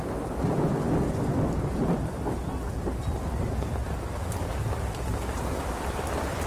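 Heavy downpour: rain pouring down hard, with a steady deep rumble underneath.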